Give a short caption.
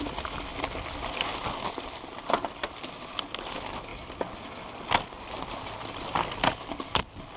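Mountain bike rolling over a dry dirt trail: tyres crunching on grit and the bike rattling, with many sharp clicks and knocks over bumps.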